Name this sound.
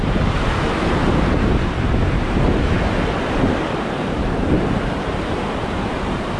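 ocean waves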